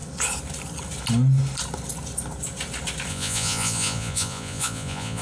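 A person chewing soft fried egg: scattered sharp wet mouth clicks, with a short closed-mouth hum about a second in.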